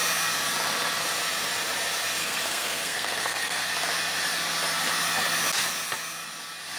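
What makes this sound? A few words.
heat gun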